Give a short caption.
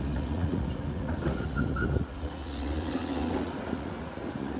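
Caterpillar D6R XL bulldozer's diesel engine running under working load, its note swelling and easing as the dozer pushes.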